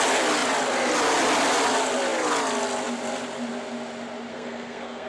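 A pack of NASCAR Truck Series race trucks' V8 engines at full throttle going past, their pitch dropping as they pass and the sound easing off after about three seconds.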